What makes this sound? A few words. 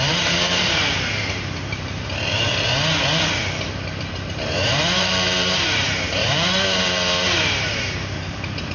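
chainsaw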